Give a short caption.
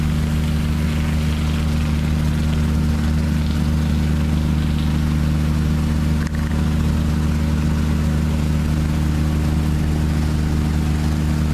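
Steady drone of a 28 HP Kubota water-cooled diesel engine driving a hot-water pressure washer's pump, with a constant hiss of high-pressure water spraying onto stone paving.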